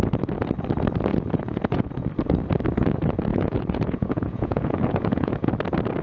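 Wind buffeting the microphone in loud, gusty surges over the low rumble of a moving car.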